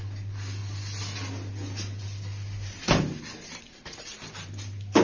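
Polystyrene foam packing end cap being worked off a PC tower case, with two sharp knocks about two seconds apart, the second the louder, over a steady low hum.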